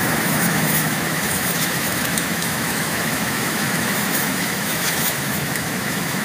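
Boxer puppies wrestling in grass: faint rustling and scuffling with scattered soft ticks, over a steady background hiss, and a sharper click about two seconds in.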